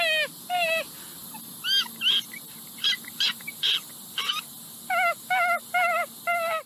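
Raccoon calling: a series of short cries that fall in pitch, about two a second, with a run of higher, thinner squeaks in the middle. The calls stop abruptly about six and a half seconds in.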